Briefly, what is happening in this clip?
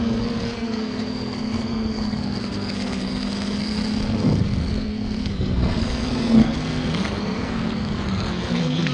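Electric motors and propellers of an X550 quadcopter, recorded by its onboard camera.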